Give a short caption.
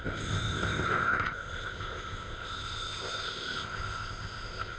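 Underwater scuba dive sound.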